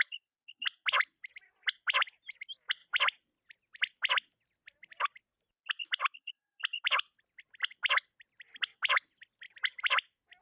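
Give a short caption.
Common quail calling over and over.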